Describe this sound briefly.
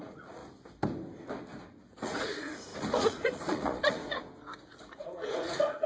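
Ceiling fan spinning on a loose, sagging mount, its blades hitting and knocking down suspended ceiling tiles: a run of irregular knocks and clatter.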